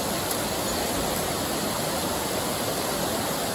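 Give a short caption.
River water rushing steadily over a shallow rocky riffle.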